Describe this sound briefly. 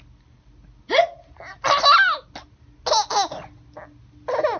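A woman hiccupping and a baby laughing at the hiccups.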